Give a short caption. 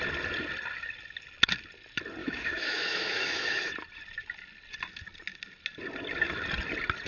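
Underwater breathing noise from a diver.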